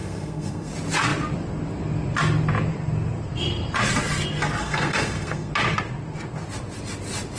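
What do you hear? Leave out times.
A potato being sliced on a metal mandoline slicer over a wooden tray: a series of irregular scraping strokes, each ending in a sharp click.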